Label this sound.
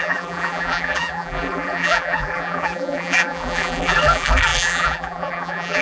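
goose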